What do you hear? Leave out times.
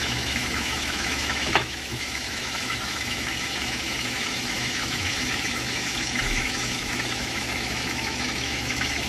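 Chicken pieces frying in hot oil in a pan: a steady sizzle, with a couple of sharp clicks of a metal spatula against the pan.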